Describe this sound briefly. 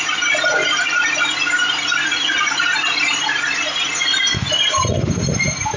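Sawmill band saw running and cutting through a large timber, a steady high-pitched squealing whine.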